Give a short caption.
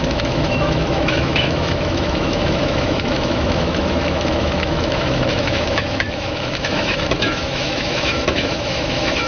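Fried rice sizzling in a wok while a metal ladle stirs and scrapes it, clanking against the wok.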